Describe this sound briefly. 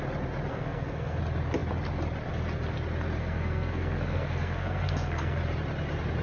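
Mitsubishi Pajero engine running steadily at low revs as the 4WD crawls over loose rocks. A few sharp clicks sound over it.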